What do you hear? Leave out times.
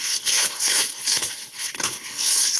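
A cardboard cornstarch box being torn open and the paper wrapping inside peeled back and crumpled.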